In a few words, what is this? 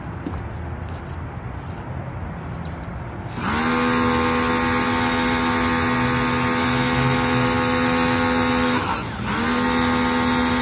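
pressure washer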